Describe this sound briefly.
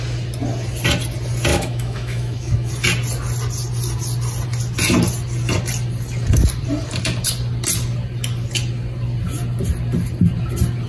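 Scattered light clicks, taps and scrapes of fingers working along a stainless steel sink rim, picking away old silicone caulk.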